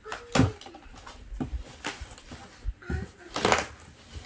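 Handling noise from a large cardboard box: scattered knocks and rustles of cardboard and packing material as hands rummage inside it, with a louder burst of crinkling about three and a half seconds in.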